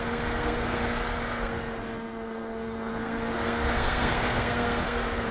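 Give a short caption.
Wind rushing over the RC flying wing's onboard camera microphone in flight.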